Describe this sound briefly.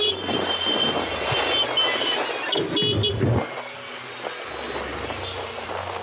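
Busy road traffic heard from a moving motorbike.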